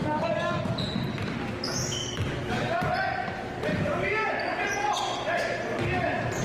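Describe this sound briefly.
A basketball being dribbled on a hardwood gym floor, with players and onlookers shouting and calling out, all echoing in the gymnasium.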